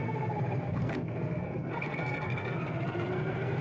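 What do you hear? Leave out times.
Radio-controlled car driving on asphalt, heard from a camera on its own body: its motor whines, the pitch gliding up and down with speed, over a steady rumble of tyres and drivetrain.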